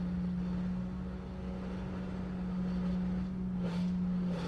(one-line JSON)
{"title": "berlin, grenzallee: gerüstbauunternehmen - A100 - bauabschnitt 16 / federal motorway 100 - construction section 16: scaffolding company", "date": "2013-07-19 14:13:00", "description": "construction works\nthe motorway will pass about 100 m east of this territory and will connect the existing motorway 100 about 100 m south of this place\nthe federal motorway 100 connects now the districts berlin mitte, charlottenburg-wilmersdorf, tempelhof-schöneberg and neukölln. the new section 16 shall link interchange neukölln with treptow and later with friedrichshain (section 17). the widening began in 2013 (originally planned for 2011) and shall be finished in 2017.\nsonic exploration of areas affected by the planned federal motorway a100, berlin.\njuly 19, 2013", "latitude": "52.47", "longitude": "13.46", "altitude": "35", "timezone": "Europe/Berlin"}